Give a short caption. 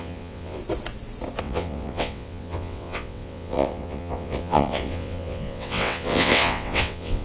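Small plastic Lego pieces being pressed onto the studs of a boat's deck and handled on a tabletop: irregular sharp clicks and light clatters, sometimes several in quick succession.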